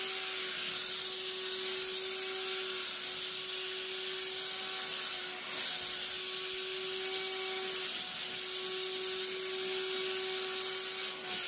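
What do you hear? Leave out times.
Dry steam cleaner jetting steam onto a mattress: a steady loud hiss over the constant hum of the machine.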